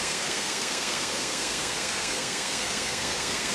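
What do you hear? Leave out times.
Heavy rain falling in a thunderstorm, a steady dense hiss.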